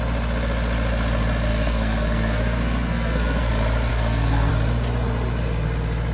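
Sumitomo S160 hydraulic excavator's diesel engine running steadily as the machine digs a ditch and lifts a bucket of mud.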